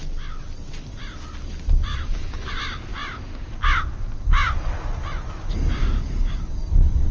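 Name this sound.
crow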